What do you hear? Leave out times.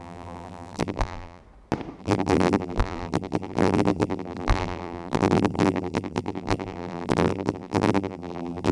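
Daytime aerial fireworks: a rapid, irregular run of sharp bangs from bursting shells.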